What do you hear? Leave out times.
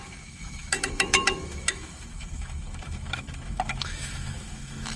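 Sharp clicks and clinks of a plastic spoon knocking against a metal saucepan and a tin can.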